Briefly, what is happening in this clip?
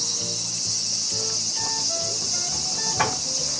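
Cicada chorus.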